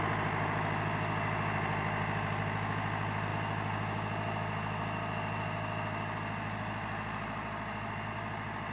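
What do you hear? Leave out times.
1981 Ford 6600 tractor's diesel engine running under load as it pulls a three-disc plough through the soil.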